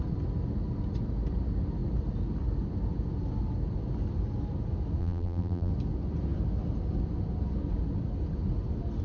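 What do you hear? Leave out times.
Inside the cabin of a Peach Airbus A320-family airliner on its landing rollout.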